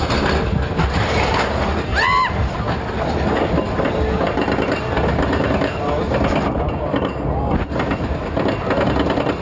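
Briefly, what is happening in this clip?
Onboard sound of the Corkscrew steel roller coaster train riding its track: a steady dense rumble and rattle with wind on the microphone.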